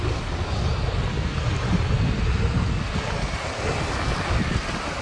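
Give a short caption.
Wind buffeting the microphone over a large electric RC boat, running on 12S batteries, out on the water.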